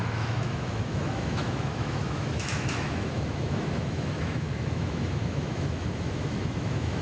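A steady low mechanical drone runs unchanged throughout, with a few faint clicks about two and a half seconds in.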